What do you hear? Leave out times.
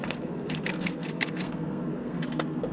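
Hand digging in loose dirt and gravel: a small hand tool and fingers scraping and raking soil, with rocks clicking and crackling at irregular moments, over a steady low hum.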